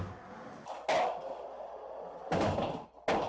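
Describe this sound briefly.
Skateboard wheels rolling on a concrete floor, broken several times by loud clacks and slams of the board landing on the floor, ramp and ledge.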